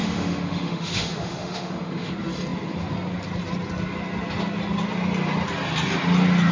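Kawasaki Ninja 250 parallel-twin engine idling steadily, its note rising and getting louder briefly near the end.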